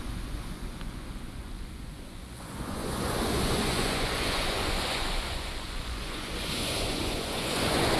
Sound of the waves, traffic sound, Close to the wave
Binaural recordings, Sony PCM D100+ Soundman OKM II